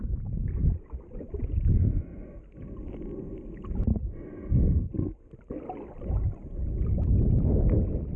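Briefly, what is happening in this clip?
Muffled underwater noise picked up by a snorkeler's camera in its waterproof housing: water surging and sloshing around it, swelling and dipping irregularly, with occasional knocks.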